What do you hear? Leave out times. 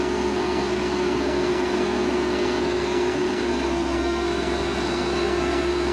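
Mack MR front-loader garbage truck's diesel engine running as the truck creeps forward, with a strong steady tone whose pitch shifts slightly a few times.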